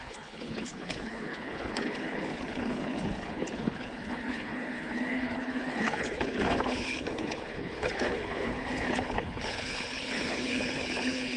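Electric mountain bike riding over a dirt singletrack: tyres rolling and crunching on dirt and roots, the bike rattling and knocking over bumps, over a steady whine from the e-bike's motor.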